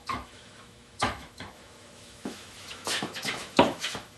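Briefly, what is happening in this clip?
A 1095 steel blade clamped in a vise creaks and cracks as it is levered over toward 90 degrees with a steel pipe. The sound is a run of sharp clicks and snaps.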